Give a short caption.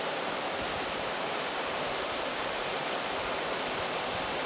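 The fast current of the Gave river rushing over broken, rippled shallows: a steady, even rush of water.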